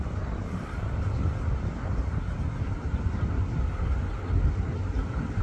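Transnet Class 35 diesel-electric locomotives idling: a steady low engine rumble.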